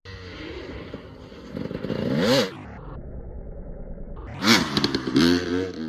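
Dirt bike engine running and revving: the pitch climbs and falls back about two and a half seconds in, then twice more near the end.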